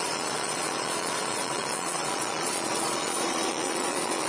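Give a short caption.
Belt-driven textile carding machine running steadily: a loud, constant mechanical noise with a steady hum and a high hiss from the spinning drums and pulleys.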